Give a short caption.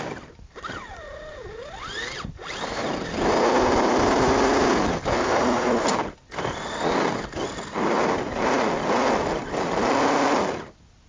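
Axial SCX10 RC crawler's electric motor and gear drivetrain whining in repeated bursts of throttle, the pitch rising and falling, as its wheels churn through deep snow.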